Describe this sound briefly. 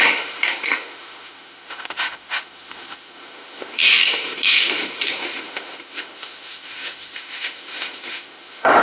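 Metal clinks and scrapes of a wrench and small steel hub parts (axle nut, washer, spacer) being worked loose and handled at a bicycle's rear hub axle. The clicks are scattered.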